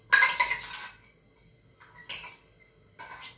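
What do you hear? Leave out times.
Spoon scraping and clinking against a stainless steel bowl in a series of short, uneven strokes as chopped fruit salad is stirred and mixed.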